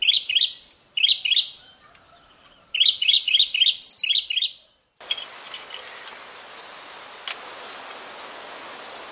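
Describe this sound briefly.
A bird calls in two short runs of chirps.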